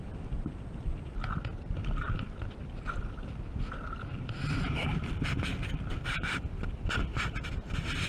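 Handling noise from a camera rubbing against clothing: scratchy rubbing with sharp knocks, denser and louder from about halfway through.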